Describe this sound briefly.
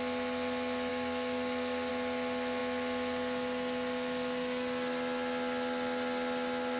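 MV Agusta inline-four motorcycle engine running on a test-bench dynamometer during its hot test.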